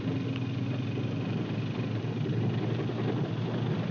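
Steady low rumble of a car driving on an unpaved road, heard from inside the cabin: engine and road noise.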